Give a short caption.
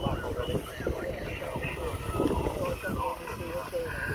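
Wind buffeting the microphone, over a distant voice coming from an HF transceiver's speaker: a single-sideband voice that sounds thin and narrow, cut off above and below the normal range of speech.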